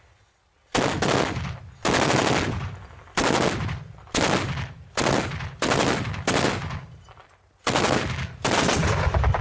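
ZSU-23-4 Shilka self-propelled anti-aircraft gun firing its 23 mm autocannons in short bursts. There are about nine bursts after a brief pause at the start, each a fast rattle of shots that trails off in echo.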